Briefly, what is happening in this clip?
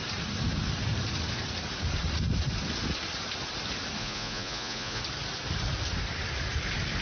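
Steady rain falling.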